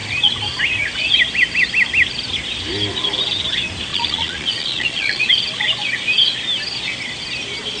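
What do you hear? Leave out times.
Wild birds chirping and calling over the steady sound of the bush, many short calls overlapping throughout, with a high note repeating at an even pace behind them.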